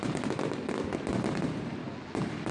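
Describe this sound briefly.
Fireworks display: aerial shells bursting in a dense run of sharp bangs and crackles over a continuing rumble.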